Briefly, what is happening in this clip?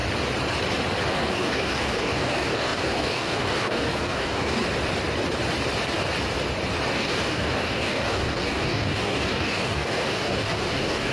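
Steady wind blowing across the microphone over the wash of choppy sea waves, with no distinct engine tone.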